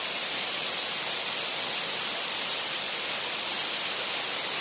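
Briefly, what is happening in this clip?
Small waterfall cascading over rock boulders, heard close up: a steady, loud rush of falling and splashing water.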